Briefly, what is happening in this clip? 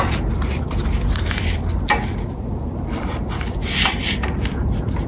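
Marker scratching lines onto poster board along the edge of a square, in short irregular strokes, with the square and paper shifted and rubbed on the steel table between strokes.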